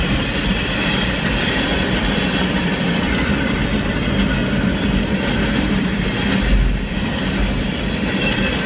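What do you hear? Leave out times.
Freight train of covered hoppers and boxcars rolling past close by, a steady rumble of steel wheels on the rails that goes on without a break, heard from inside a car.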